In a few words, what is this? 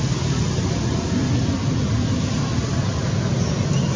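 vehicle engine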